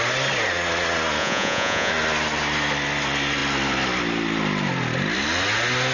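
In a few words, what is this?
moped engine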